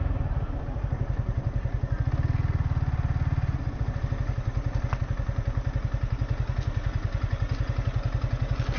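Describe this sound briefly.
Motorcycle engine running with a fast, even low pulse, as heard while riding.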